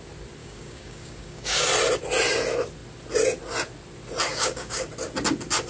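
Felt-tip marker drawing on notebook paper. After a short pause there is one long stroke of about a second, then two short strokes and a quick run of small strokes near the end.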